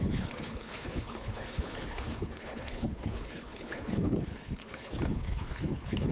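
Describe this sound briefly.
Wind buffeting the microphone of a mountain bike rolling fast along a gravel track, with gusty low rumbles and scattered clicks and rattles from the bike over the rough surface.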